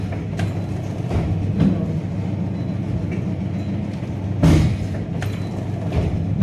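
Automatic oil pouch packing machine running with a steady hum, its sealing jaws and drive clacking at uneven intervals, the loudest clack about four and a half seconds in.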